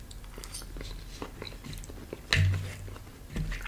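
A person chewing a mouthful of chicken pot pie close to the microphone, with small wet mouth clicks throughout and a brief low hum about two and a half seconds in.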